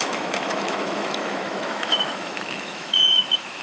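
Miniature ridable steam locomotive running past on its track: a rushing running noise that fades away, with scattered sharp clicks. A short, loud, high-pitched tone sounds about three seconds in.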